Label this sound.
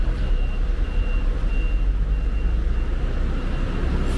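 reversing alarm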